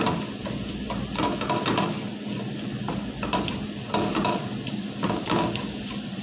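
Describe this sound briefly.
Minced chicken frying in a non-stick wok, sizzling steadily. Repeated irregular scrapes and taps of a spatula against the pan as the meat is stirred and broken up.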